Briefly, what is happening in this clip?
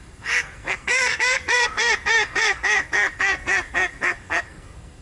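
Live decoy hen duck quacking in long descending series, calling to draw in drakes.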